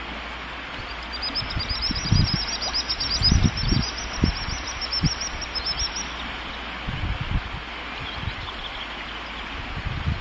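A small songbird sings one high trill of rapid notes, lasting about five seconds, over the faint steady hiss of a flowing river, with scattered low thumps.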